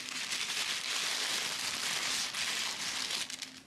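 White paper wrapping crinkling and rustling as a small toy figure is unwrapped by hand. The rustling dies away near the end.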